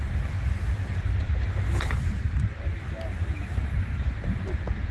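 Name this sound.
golf shot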